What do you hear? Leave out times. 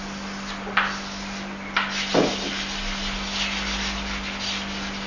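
Chalk scraping and rubbing on a chalkboard as a small circle is shaded in.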